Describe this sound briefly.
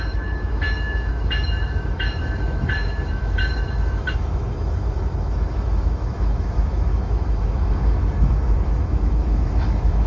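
CSX diesel freight locomotives and their train rolling past close by.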